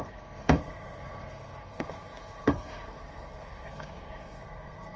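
Black spatulas knocking against a frying pan while stirring and tossing spinach and rice: four short knocks, two close together near the start and two more around two to three seconds in.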